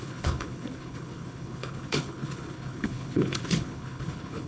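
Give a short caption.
Scattered light clicks and taps of a small screwdriver and fingers on a laptop's plastic case and metal hinge as a screw is undone and the part worked loose.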